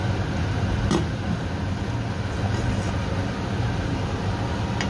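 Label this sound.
pot lid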